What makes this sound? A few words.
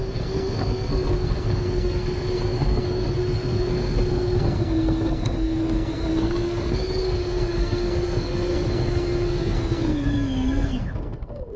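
ducted fan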